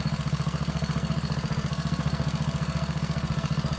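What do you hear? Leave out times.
Kohler Courage single-cylinder OHV engine on a Craftsman LT2000 lawn tractor running steadily.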